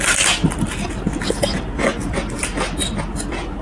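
Crisp fried prawn crackers being bitten and chewed: a sharp crunch at the start, a burst of crackling just after, then scattered smaller crunches that thin out.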